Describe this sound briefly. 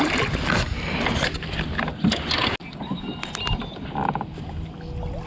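Water noise and gear handling aboard a fishing kayak.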